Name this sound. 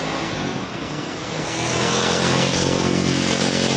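vehicle engine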